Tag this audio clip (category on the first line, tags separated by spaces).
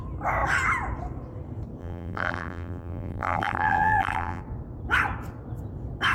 Sound effects > Animals
barking howling Phone-recording puppies rottweiler